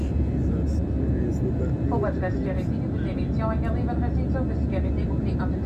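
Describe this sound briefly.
Jet airliner cabin noise in flight: the turbofan engines and airflow make a steady low rumble.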